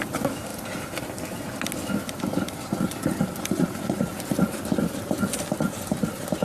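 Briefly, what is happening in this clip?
Metal ladle stirring a metal cooking pot on a wood fire, with repeated clinks and knocks against the pot.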